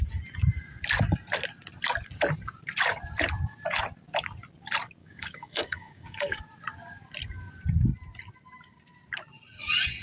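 Small water sounds at the hull of an outrigger boat resting on calm sea: light wet slaps and drips, about two or three short ticks a second, with a faint steady tone behind them.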